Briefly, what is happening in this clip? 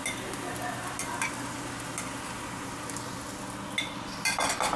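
Fried rice sizzling in a stainless steel pan as it is stirred.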